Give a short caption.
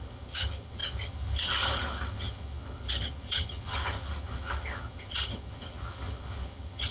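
Grooming scissors snipping the fur on a small dog's leg and paw in short, irregular cuts.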